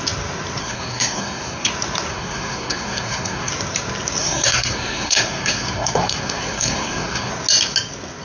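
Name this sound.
spoon and bowl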